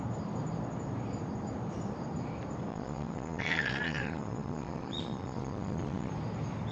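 Outdoor ambience of insects and birds: a steady hiss with a couple of short high chirps, and one brief louder call about three and a half seconds in.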